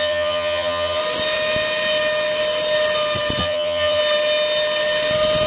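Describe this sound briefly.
CNC router spindle running with a steady high whine while the bit carves MDF.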